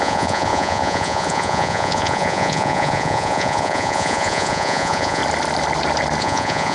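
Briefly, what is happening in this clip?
Battered cod pieces frying in a deep-fat fryer: the hot oil bubbles and sizzles steadily, getting a little louder as more pieces go in.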